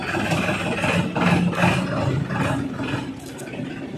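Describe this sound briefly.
Escorts Powertrac tractor's diesel engine running.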